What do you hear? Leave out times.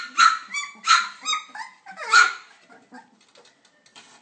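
A litter of flat-coated retriever puppies, about twenty days old, yapping in rapid bursts of short, high-pitched barks. Quieter squeaks and lulls come between the bursts.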